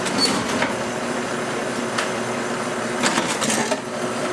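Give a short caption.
Bourg AE22 booklet maker (stapler, folder and trimmer) running.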